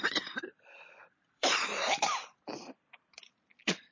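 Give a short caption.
A woman coughing.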